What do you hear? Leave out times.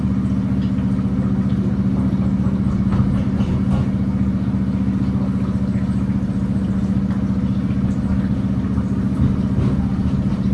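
A steady low hum, with a faint crackle of bhajias deep-frying in a pot of oil and a few light clicks over it.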